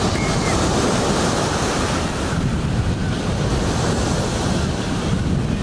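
Surf breaking and washing up onto a sand-and-pebble beach: a loud, steady rushing of water, with wind buffeting the microphone.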